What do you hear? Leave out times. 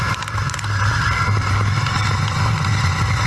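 Wind rumbling on a bike-mounted GoPro microphone while riding a Pedego electric bike, with a whine from the electric motor that rises and falls in pitch as the bike speeds up and slows down. The audio is sped up fourfold.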